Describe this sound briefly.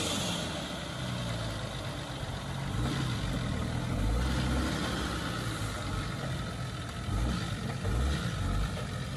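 Off-road 4x4 engine running and revving in repeated bursts.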